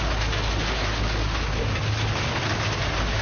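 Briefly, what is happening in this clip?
Twin outboard motors running steadily under way with a continuous low drone, mixed with the hiss of rain and water rushing past the hull.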